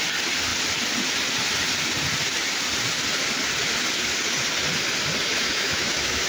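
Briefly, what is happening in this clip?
Torrential rain pouring steadily onto a paved road and standing floodwater, a loud, even hiss.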